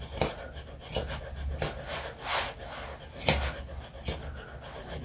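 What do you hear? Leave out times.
Grooming scissors snipping through a dog's facial hair.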